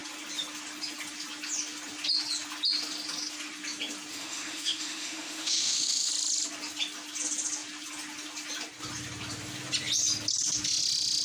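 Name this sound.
songbird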